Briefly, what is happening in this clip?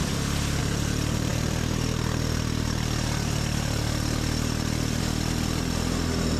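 Quad bike engine idling steadily.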